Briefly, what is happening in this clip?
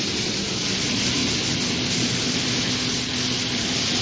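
Steady machine din of an industrial sewing workshop, with industrial sewing machines, including an automatic pattern sewing machine, running.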